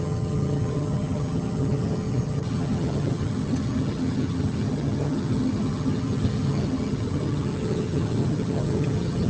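Gas forge burner running with a steady low rumble that swells and dips slightly every couple of seconds.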